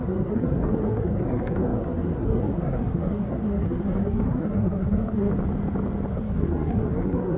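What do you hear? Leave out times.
Vehicle engine running at a steady cruising speed, a constant low hum, with wind rushing over the microphone as it moves along.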